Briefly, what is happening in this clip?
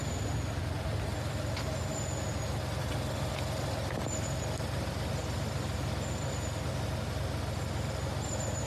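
Steady low outdoor rumble.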